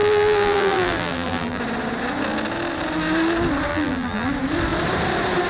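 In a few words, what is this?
RC model motor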